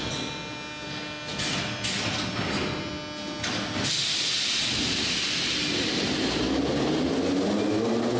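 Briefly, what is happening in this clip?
Moscow Metro 81-717/714 train departing: the doors shut with a thud, a few sharp clicks and knocks follow.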